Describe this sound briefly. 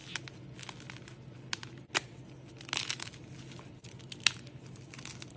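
Hands squeezing and breaking apart dry, crumbly chalky blocks and loose chunks.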